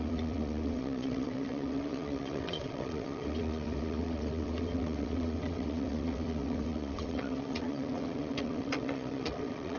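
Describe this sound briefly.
A 10-wheeler truck's diesel engine running steadily, heard from inside the cab, with many sharp rattles and clicks from the cab.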